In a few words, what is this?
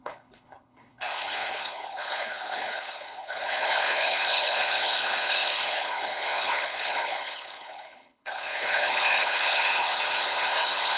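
electric knife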